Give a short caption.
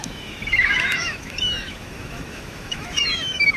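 A flock of gulls calling over one another: sliding, falling cries and fast stuttering call series come in bursts.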